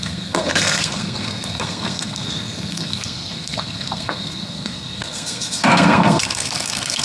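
Steel ladle knocking and scraping against a large cooking pot of boiling mutton broth as pieces of meat are stirred and lifted out. The knocks are scattered at first, then a louder clatter comes about five and a half seconds in, followed by a run of small clinks.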